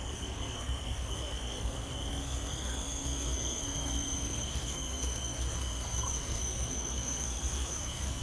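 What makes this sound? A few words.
insect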